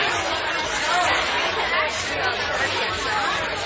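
Low, indistinct chatter of several voices in a room, no single voice standing out, over a faint steady hum.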